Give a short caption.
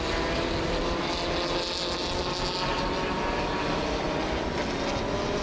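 Pack of Formula Renault single-seater race cars running together behind the safety car. Their mixed engine notes slowly rise in pitch as they gather speed.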